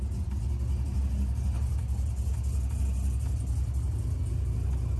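Truck engine running steadily with a deep, low rumble.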